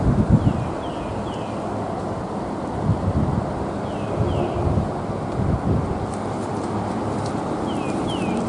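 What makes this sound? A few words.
bird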